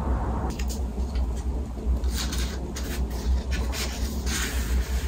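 Paper tape pulled and torn from a small roll, then a paper letter pressed and rubbed flat against a wall: a run of short rustles and scrapes, busiest from about one and a half seconds in, over a steady low hum.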